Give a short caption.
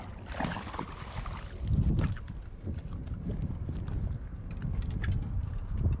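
Water splashing and sloshing around a small fishing boat, in several louder surges.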